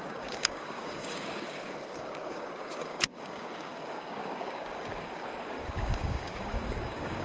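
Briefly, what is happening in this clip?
Steady outdoor wash of wind and moving water on an open boat.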